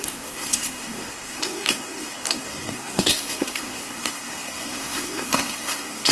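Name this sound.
fruit picking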